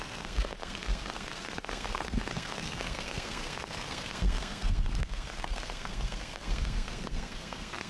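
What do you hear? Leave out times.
Steady rain, drops pattering densely on a fabric umbrella overhead.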